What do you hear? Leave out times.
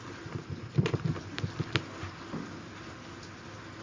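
Soft thumps and taps of a Norwegian Forest Cat's paws batting at a hand and onto the wooden floor and rug from under a fabric cube.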